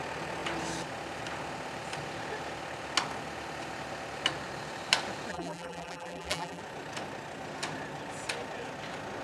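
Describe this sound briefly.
Large engine of heavy equipment idling steadily.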